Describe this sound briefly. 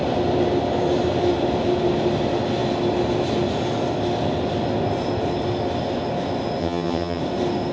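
A JR 115-series electric train on the next track pulling out of the station, its motors and wheels running steadily.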